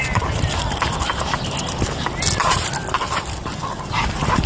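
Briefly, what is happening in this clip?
Small dogs' claws and footsteps clicking on a concrete sidewalk.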